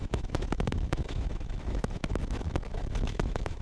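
Wind blasting a microphone held out of a moving passenger train's window: a loud steady low rumble, broken by irregular crackling pops, over the train's running noise.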